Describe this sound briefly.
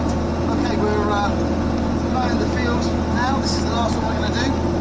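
John Deere tractor engine running steadily, heard from inside the cab.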